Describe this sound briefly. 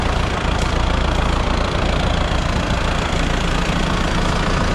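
About 90 hp farm tractor engine running steadily at PTO speed, driving the sawmill's spinning blade and hydraulic pump through the PTO; a faint high whine sits over the engine for most of it.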